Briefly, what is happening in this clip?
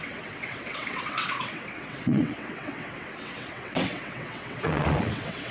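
Water trickling briefly from a small glass jug into a glass bowl. Three separate knocks follow as the jug and a plastic bottle are handled on a plastic tray.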